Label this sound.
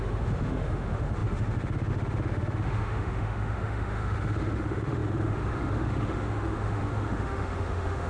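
heavy machinery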